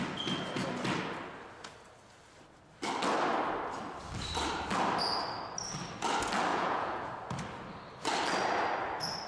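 Squash rally: the ball cracking off rackets and the court walls, a hard hit every second or two, each ringing in the echoing court, with short sneaker squeaks on the wooden floor. The hits begin a little over a third of the way in, after a quieter pause between points.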